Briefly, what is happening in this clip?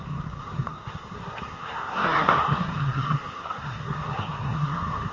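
Sea waves breaking and washing over shoreline rocks, with wind buffeting the microphone.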